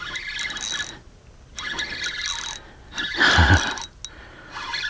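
Spinning reel being cranked in short spurts while a hooked ladyfish is reeled in, with a louder low thump about three and a half seconds in.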